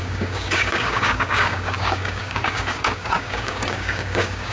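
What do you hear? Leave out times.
Sheets of paper being handled on a tabletop: soft rustles and light taps.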